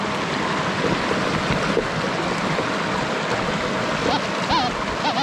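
Steady rushing of a creek, and from about three and a half seconds in, short warbling tones from a Goldmaster 24k metal detector's audio responding to a target under the coil.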